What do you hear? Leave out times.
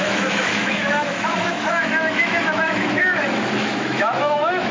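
A field of hobby stock race cars with V8 engines running together around a dirt oval, heard as a continuous engine drone from the grandstand. Voices come and go over it.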